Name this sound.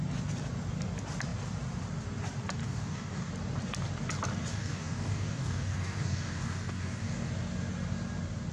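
plastic bottle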